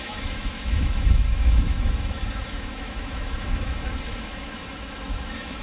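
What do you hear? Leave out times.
Steam locomotive venting steam.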